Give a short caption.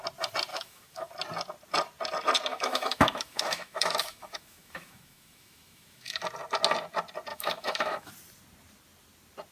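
Wooden chess piece sliding and scraping across a wooden chessboard in three rough, crackly stretches with short pauses between them.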